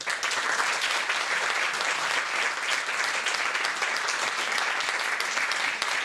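Audience applauding, dense steady clapping that starts suddenly.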